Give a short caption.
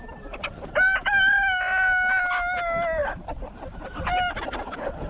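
Cockerels crowing among clucking chickens.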